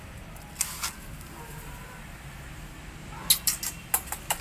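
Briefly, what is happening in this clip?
Footsteps on a concrete path.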